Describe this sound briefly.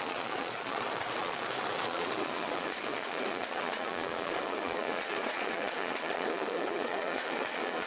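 Locomotive-hauled passenger coaches rolling past, their wheels clicking over the rail joints.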